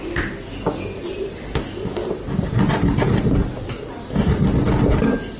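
Meat cleaver cutting goat meat, skin and bone on a wooden chopping board: scattered sharp knocks and soft thuds, with the strongest knocks near the end.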